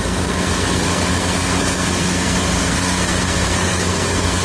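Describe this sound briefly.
Automatic batch fryer running with a steady mechanical drone as its perforated stainless-steel basket is lifted and tilted up out of the oil.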